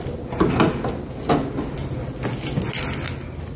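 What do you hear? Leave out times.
Hallway closet door being opened.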